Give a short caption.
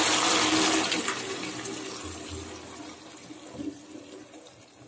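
Watery mashed brinjal and potato poured into hot oil in a kadai.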